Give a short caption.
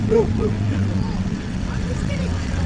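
Jeep Wrangler Rubicon's 4.0-litre inline-six running at low revs with a steady hum as it crawls over dirt mounds, getting a little louder as it passes close.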